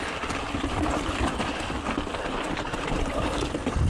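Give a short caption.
Yeti SB6 full-suspension mountain bike rolling over a dirt and rock trail: a steady rumble of tyres on the ground.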